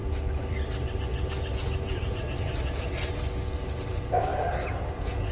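Wild birds calling: a quick run of short, high notes for about two seconds, then one louder, lower animal call a little past the middle, over a steady low hum.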